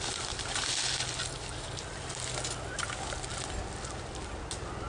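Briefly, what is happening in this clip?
Rustling of leaves and branches, with scattered clicks, as a mosquito trap is handled and hung from a tree branch.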